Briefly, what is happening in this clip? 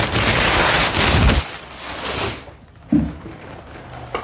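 Clear plastic packaging bag crinkling and rustling as it is cut open and pulled off a fabric baby carrier.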